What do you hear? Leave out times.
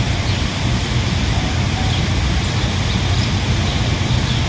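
Steady outdoor background rumble, low and even, with a few faint bird chirps over it.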